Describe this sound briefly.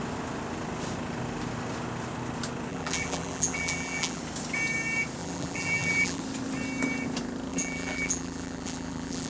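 Single-decker bus engine idling steadily at a high idle speed, heard from inside the saloon.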